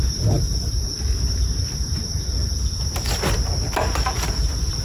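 Night crickets chirring steadily in a continuous high-pitched trill. About four seconds in comes a single sharp knock as the wooden beehive lid is handled, with a few faint ticks just before it.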